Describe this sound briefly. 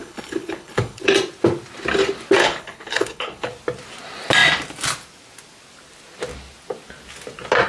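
A hammer knocking on the metal gearbox case of a FAAC 770N gate opener to loosen its halves.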